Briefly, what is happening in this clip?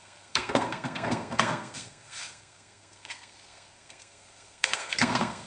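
Metal parts being handled on a bench clamping device: a Bosch truck unit pump and its steel holder knocking and scraping as they are set in place. A few sharp clicks come first.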